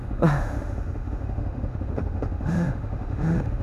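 Ducati Monster 821's L-twin engine with an SC-Project exhaust running steadily at low speed in slow traffic. A short, louder sound falling in pitch comes about half a second in.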